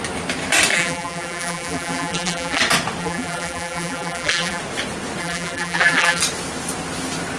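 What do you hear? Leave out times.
Small screwdriver clicking against the screws and plastic bottom case of a laptop as the screws are backed out one by one.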